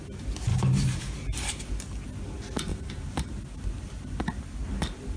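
Small parts being handled during assembly: a dull knock about a second in, then a few scattered light clicks and rubbing.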